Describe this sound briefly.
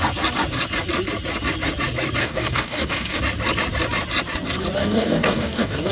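A thin saw blade, worked by hand, sawing slots into a plastic PVC pipe: continuous quick back-and-forth rasping strokes.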